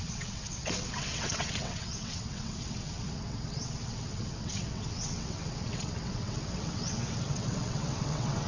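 A steady low, engine-like drone that grows slightly louder near the end, with two sharp clicks about half a second in and half a second later, and a few short high chirps, like small birds, over the top.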